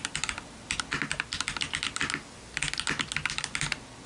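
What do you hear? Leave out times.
MelGeek Mojo68 mechanical keyboard with lubed Gateron Silver Pro switches being typed on: runs of quick keystroke clacks broken by short pauses.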